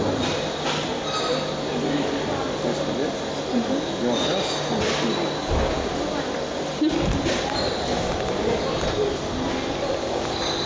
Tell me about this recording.
Zoom H-6 XY-mic on top of the groceries